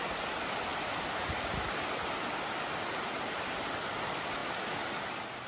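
Creek water rushing steadily over rocks and cobbles in a shallow riffle, an even hiss. A few brief low bumps come about one and a half seconds in.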